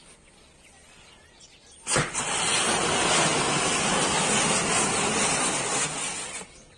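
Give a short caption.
Standard Fireworks Gold Rush ground firework, laid on its side, going off.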